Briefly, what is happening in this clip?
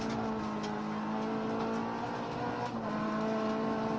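Rally car's engine running hard at high revs, heard from inside the cabin, its note dipping briefly several times at gear changes or lifts.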